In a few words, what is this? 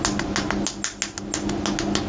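hand slapping clay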